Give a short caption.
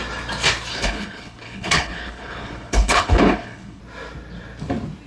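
Scattered knocks, clicks and rustles of someone moving about and handling things on a bedside shelf.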